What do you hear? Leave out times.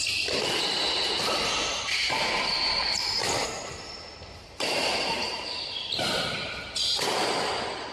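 Badminton rackets striking a shuttlecock in a fast doubles rally.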